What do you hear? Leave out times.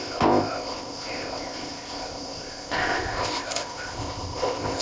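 Steady high-pitched chirring of crickets.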